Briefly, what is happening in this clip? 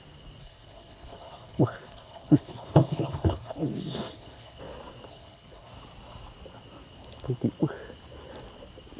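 Steady, finely pulsing chorus of insects in the mangroves, high-pitched.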